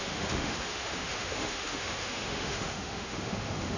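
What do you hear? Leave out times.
Steady rain hissing throughout a thunderstorm.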